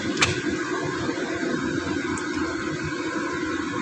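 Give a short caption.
Coconut milk and sugar simmering in a wok around sticky rice, giving a steady sizzle and bubble.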